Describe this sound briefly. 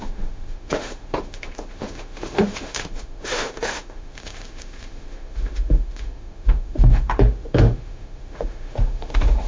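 Packing tape on a cardboard case being cut and torn open.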